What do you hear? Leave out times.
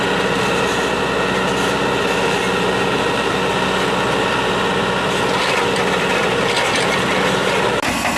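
Cat 428F backhoe loader's diesel engine running steadily.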